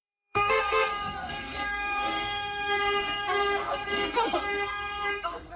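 A car horn held down in one long, steady blast of about five seconds that starts suddenly after a brief silence and cuts off near the end, with people's voices over it.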